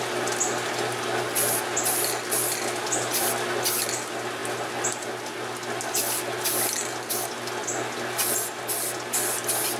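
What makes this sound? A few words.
spray paint can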